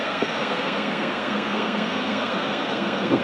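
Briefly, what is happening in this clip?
Jet engine noise from a Boeing 777-300ER's GE90 turbofans as the airliner rolls on the runway.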